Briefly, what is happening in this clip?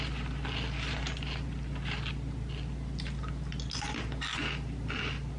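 Crisp snack being bitten and chewed, in irregular crunches.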